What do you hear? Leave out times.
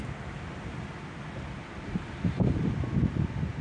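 Car cabin noise while driving slowly: a steady low engine and road hum.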